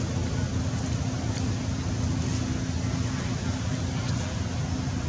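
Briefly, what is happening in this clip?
A steady low rumble with a constant hum, unchanging throughout, with a few faint ticks above it.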